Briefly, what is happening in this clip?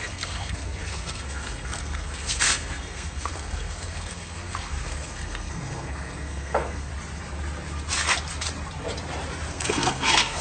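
Water sloshing and dribbling in a steel basin as a tra catfish is scrubbed by hand with leaves to wash off its slime, with a few short splashes.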